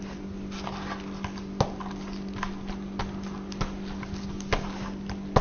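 Wooden mallet mashing roasted green plantains on a wooden board: irregular dull knocks, with a few sharper blows about a second apart in the second half.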